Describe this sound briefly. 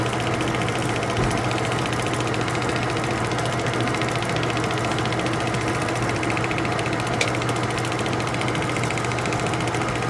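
16mm film projector running: a steady, rapid mechanical clatter of the film transport over a constant motor hum.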